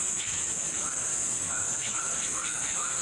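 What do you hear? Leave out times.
Insects buzzing in a steady, high-pitched drone, with short chirps repeating irregularly over it.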